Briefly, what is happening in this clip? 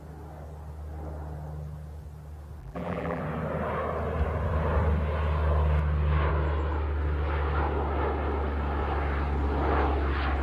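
Lockheed C-130 Hercules flying low overhead on its four Allison T56 turboprop engines.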